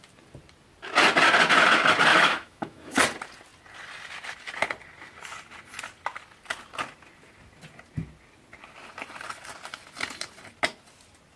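Crunchy bead-filled slime being handled, crinkling and crackling. A dense burst comes about half a second in, then a sharp click, then softer crackling on and off, with another sharp click near the end.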